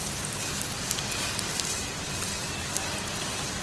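Areolata sea snails grilling in their shells on a wire rack over hot coals: a steady sizzling hiss with scattered sharp crackles and pops.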